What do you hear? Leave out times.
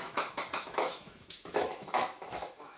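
A small hard plastic ball bouncing and clattering on a laminate floor.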